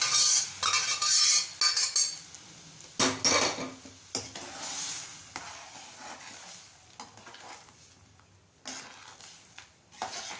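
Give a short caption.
Cooked dal poured into a hot pot of frying drumstick and tomato masala.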